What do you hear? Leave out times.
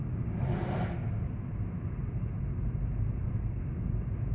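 Steady low road-and-engine rumble inside the cabin of a car cruising on a highway.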